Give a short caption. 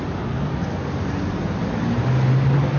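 City street traffic: a steady wash of passing vehicles.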